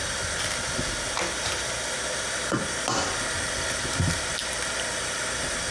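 Eggs cracked on the rim of a stainless steel mixing bowl: a handful of sharp taps and cracks, spread over a few seconds, over a steady background hiss.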